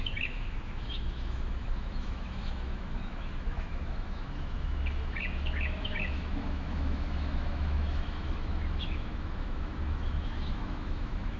介達國小, 金峰鄉, Taitung County - Morning in school
at the school, birds sound, sound of children, Dog barking